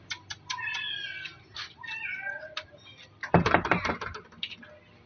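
A kitten meowing twice, each call falling in pitch. About three seconds in, a loud rustle of the plastic cat-treat sachet being handled and torn open, with small clicks of plastic around the calls.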